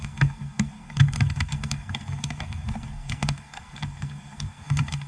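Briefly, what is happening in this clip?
Raindrops hitting a GoPro Dome housing over the camera, heard right at the microphone: a dense, irregular patter of small taps over soft low thuds.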